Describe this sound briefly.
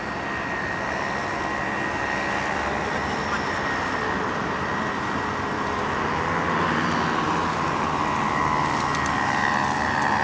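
Steady distant engine drone, its pitch sliding slowly up and down.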